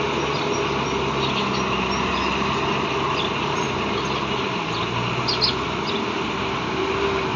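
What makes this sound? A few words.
tractor engine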